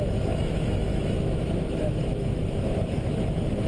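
Engine and propeller of a single-engine propeller aircraft running steadily, heard loud inside the cockpit.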